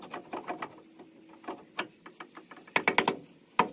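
Dead-blow hammer knocking a Dana 44 differential carrier into the axle housing. Light metal clinks at first, a cluster of hard knocks about three seconds in, then a fast run of even taps near the end.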